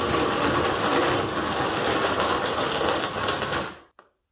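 Plastic wash basin dragged across a concrete floor, a continuous scraping rasp that stops about four seconds in, followed by a single light tick.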